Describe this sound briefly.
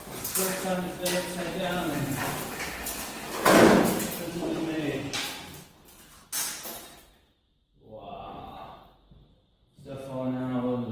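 Stripped Austin-Healey 3000 steel body shell being rolled over on a rotisserie.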